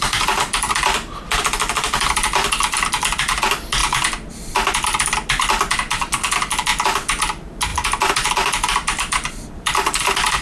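Typing on a computer keyboard: rapid key clicks in runs of a second or two, broken by several short pauses.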